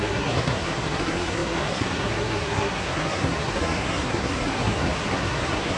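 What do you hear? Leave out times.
Mountain stream rushing and cascading over boulders in a steady, unbroken rush of water.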